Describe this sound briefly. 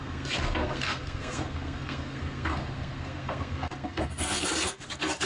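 Manual rail tile cutter working a wall tile.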